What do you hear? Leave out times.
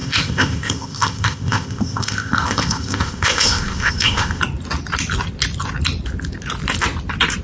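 A person chewing and biting chicken adobo in coconut-milk sauce, with frequent short, sharp mouth clicks at an irregular pace.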